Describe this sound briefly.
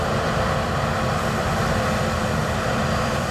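Claas Lexion 770 combine harvester running steadily under working load as it cuts and threshes wheat: a continuous engine and machinery drone at an even level.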